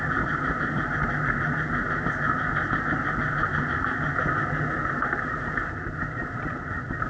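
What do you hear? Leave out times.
Backyard ride-on miniature railway train running along its track, heard close from the tender.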